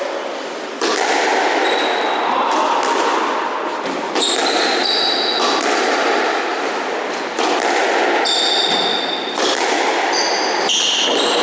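Squash rally: the ball is struck and hits the court walls about every two to three seconds, each hit echoing on in the enclosed court. Between the hits, players' shoes squeak on the wooden floor.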